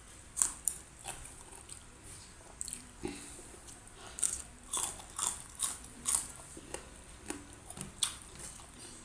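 Close-miked crisp crunching of a raw green bean being bitten and chewed: a run of sharp snaps, thickest in the middle.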